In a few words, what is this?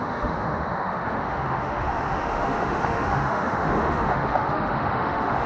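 wind noise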